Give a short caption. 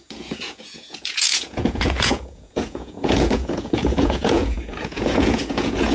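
Cardboard figure box being opened and handled.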